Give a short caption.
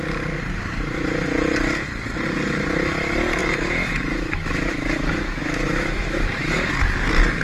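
2006 Honda CRF450R's single-cylinder four-stroke engine, its revs rising and falling with short bursts of throttle as it rides a rough dirt trail.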